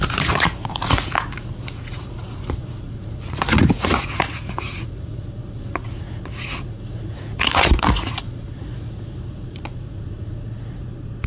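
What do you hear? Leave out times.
Plastic food packaging crinkling as it is handled. There are irregular runs of crackling rustles in a few bursts.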